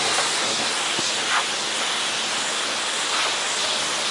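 Self-service car-wash pressure lance spraying water onto a car body, a steady hiss of spray.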